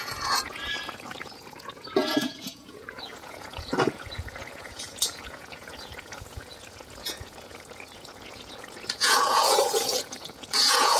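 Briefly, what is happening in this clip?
Metal ladle stirring a steaming fish and amaranth-stem curry in an aluminium pot, with repeated clicks and knocks of the ladle against the pot and the wet sloshing of the curry.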